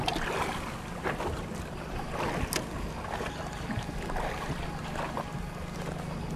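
Outboard motor running steadily at idle, with water lapping against the boat and wind on the microphone. A single sharp click comes about two and a half seconds in.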